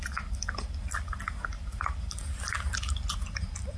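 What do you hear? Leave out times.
Boston terrier chewing and crunching a hard dog treat.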